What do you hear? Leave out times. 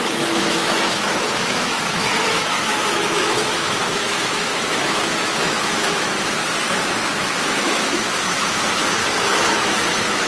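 00 gauge model trains running on the layout track: a steady whirring rattle of wheels on rail and electric motors that keeps up without a break.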